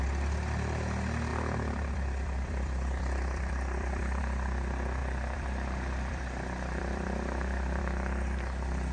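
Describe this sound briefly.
Piper Cherokee 180's four-cylinder Lycoming O-360 engine starting: the starter cranks briefly with a rapid clatter.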